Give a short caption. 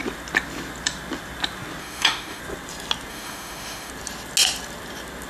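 Scattered sharp clicks of a metal spoon against a ceramic bowl, with chewing.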